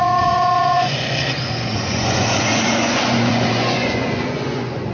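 An off-road rally pickup drives past on a sand track, its engine and the rush of tyres and dust building to a peak about three seconds in and then fading. A steady horn tone sounds for the first second.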